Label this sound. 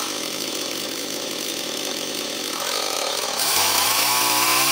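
chainsaw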